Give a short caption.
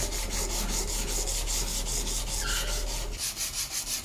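Hand sanding of a steel knife blade with sandpaper wrapped on a block.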